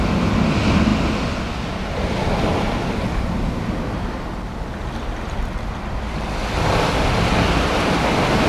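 Ocean surf breaking along the beach in slow swells of noise, loudest near the end as a wave breaks.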